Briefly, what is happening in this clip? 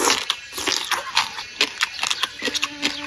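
Close-up chewing and crunching of a mouthful of rice, chili chicken and crisp vegetables, with many short wet mouth clicks.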